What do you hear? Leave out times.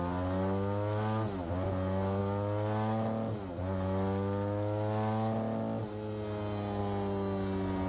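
Suzuki RM-Z250's 249 cc single-cylinder four-stroke engine running on a chassis dyno: ticking over with a few quick throttle blips.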